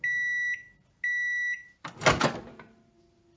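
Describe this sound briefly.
Microwave oven running with a low hum that winds down.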